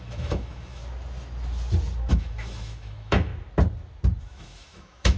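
Plywood top of a wooden bed box knocking and thumping as it is pressed and shifted by hand: about six sharp knocks in the second half, over a low rumble.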